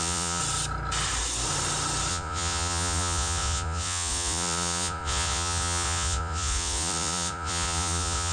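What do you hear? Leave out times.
Airbrush hissing as it sprays paint in repeated spurts over the steady hum of its air compressor.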